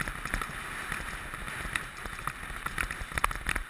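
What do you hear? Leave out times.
Mountain bike being ridden fast over a rough track.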